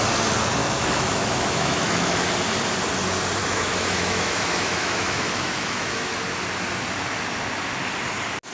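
Steady outdoor street ambience with traffic noise: a continuous even hiss over a low hum. It cuts out abruptly near the end.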